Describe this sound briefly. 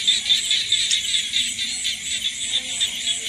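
A steady chorus of calling insects: a dense, rapidly pulsing shrill trill.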